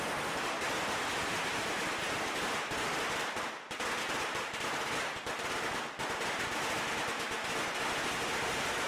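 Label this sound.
firecrackers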